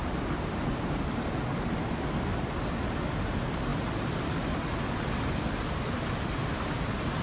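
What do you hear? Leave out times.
Waterfall: a steady, loud rush of falling water.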